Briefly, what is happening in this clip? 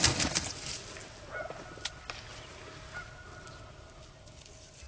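Wild turkey gobbler beating his wings.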